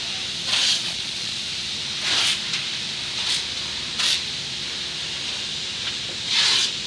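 Masking tape being pulled off the roll in short rips, about five of them, while it is laid along a car's body for paint masking, over a steady background rush of air.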